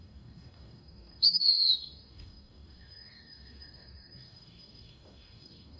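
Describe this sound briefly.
Kittens meowing faintly a couple of times.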